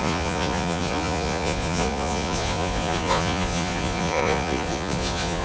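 Crab and shrimp sauce simmering in a wok: a steady bubbling with small crackles, and one sharp knock about four seconds in.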